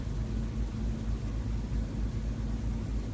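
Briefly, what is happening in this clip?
A steady low rumbling noise with a faint constant hum running through it, unchanging in level.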